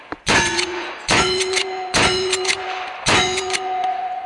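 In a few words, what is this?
rifle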